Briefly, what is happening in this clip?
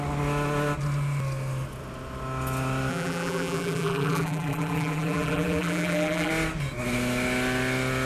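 Spec Racer Ford Gen3's four-cylinder engine at racing speed, heard from the cockpit over wind rush.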